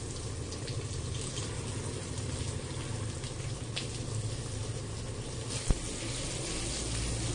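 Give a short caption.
Tomato and onion masala frying in oil in a non-stick pan, a steady sizzle with fine crackles as it is stirred with a wooden spatula.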